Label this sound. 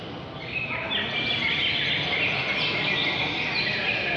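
songbird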